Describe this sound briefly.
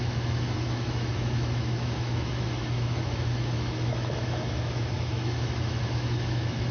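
Steady low hum over an even hiss from a running fan.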